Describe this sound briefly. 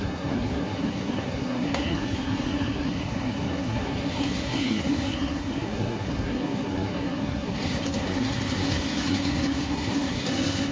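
Two hydraulic excavators' diesel engines running steadily at work, over the constant rush of a fast river, with a few sharp clicks and knocks.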